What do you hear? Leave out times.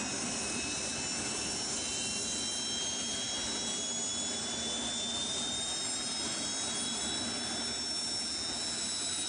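Kawasaki T-4 jets' turbofan engines running with a steady high whine.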